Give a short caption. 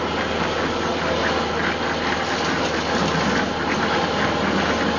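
A small engine running steadily with a low hum, with scattered short scrapes and knocks over it.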